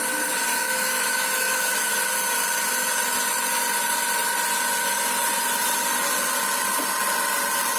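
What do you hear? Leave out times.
Thread-rolling machine running: a steady mechanical hiss with a constant whine that does not change.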